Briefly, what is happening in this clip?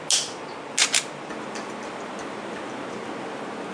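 Camera shutter clicking as stop-motion frames are captured.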